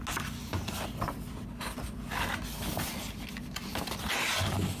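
Handling noise from a picture book: a few light clicks and taps, then a page turning with a short papery swish about four seconds in.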